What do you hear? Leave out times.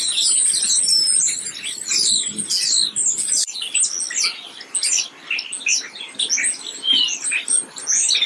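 A flock of small songbirds chirping over one another.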